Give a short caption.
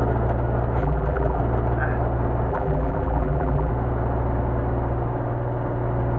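Steady mechanical hum with a strong low drone from the brake-booster test bench's vacuum supply, holding about 20 inches of mercury of vacuum on the activated booster.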